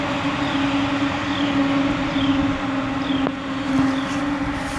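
A steady low hum with a faint short chirp repeating about every three-quarters of a second, and a single sharp click about three and a half seconds in.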